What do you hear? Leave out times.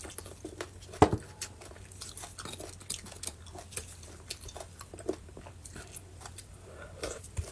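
Close-up chewing of braised beef bone marrow: irregular small mouth clicks and smacks.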